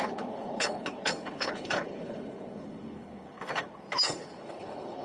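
Metal parts of a mid-mount mower deck's hanger linkage clinking and clanking as they are worked into place under a tractor: a handful of sharp knocks with a bright ring, the loudest about three and a half seconds in.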